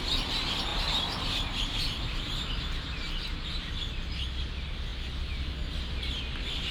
潭子加工區, Taichung City - birds and traffic sound
Cluster a large number of birds, Traffic sound, Binaural recordings, Sony PCM D100+ Soundman OKM II
9 October 2017, ~18:00